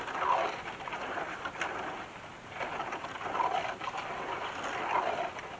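Hand digging in a post hole: a long-handled tool scraping and striking the soil in irregular strokes.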